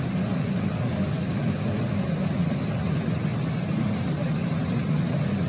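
Flash-flood water rushing down a street, a steady low rush of moving water.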